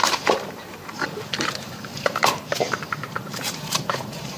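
Drinking from a glass: scattered small clicks of sips and swallows, with one sharper click about two and a half seconds in.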